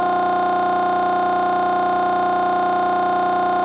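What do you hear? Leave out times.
A steady held drone of several pitches sounding together, unchanging in pitch and loudness.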